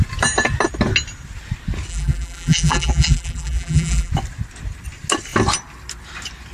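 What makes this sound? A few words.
fan clutch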